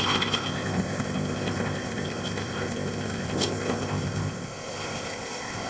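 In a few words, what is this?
boat motor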